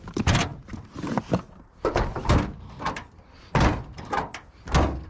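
A string of about ten knocks and thuds as gear is handled in a pickup's truck-bed box and its metal lid is shut.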